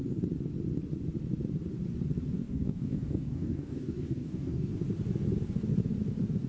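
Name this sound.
rocket engine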